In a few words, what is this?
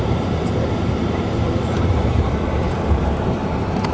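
bus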